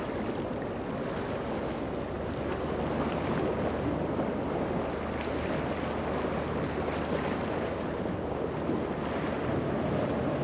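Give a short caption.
Ocean waves and surf at a rough inlet, with wind on the microphone and boat engines running steadily underneath.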